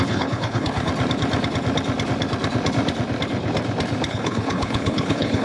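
Motorboat engine running steadily at cruising speed, with a rapid, even beat.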